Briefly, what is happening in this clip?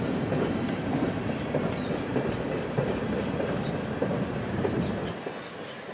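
A long string of open-top work-train cars rolling past at speed.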